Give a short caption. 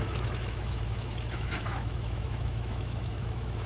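Urad dal vadas deep-frying in hot oil in a pan: a steady sizzle and bubbling, with a few light clicks along the way.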